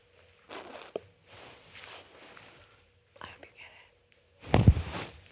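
Indistinct low vocal sounds and soft rustling in a small room, with a louder deep bump or rustle about four and a half seconds in, over a faint steady hum.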